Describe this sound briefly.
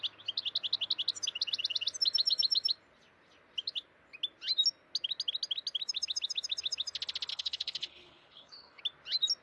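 European goldfinch singing: fast twittering phrases of quick repeated notes, broken by short pauses, with a dense buzzy trill late on.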